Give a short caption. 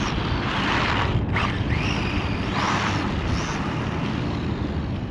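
Maverick DOHA RC truck with a Hobbywing 2435 4500KV brushless motor, driven around on asphalt on a 2S battery: the motor's whine rises and falls in pitch as the throttle changes, over steady tyre and outdoor noise. Now and then there is a sharp click.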